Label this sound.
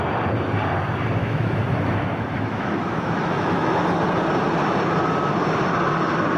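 jet engine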